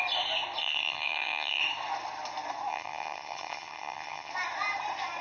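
Water splashing and churning as a dense crowd of fish thrashes at the surface, under people's voices.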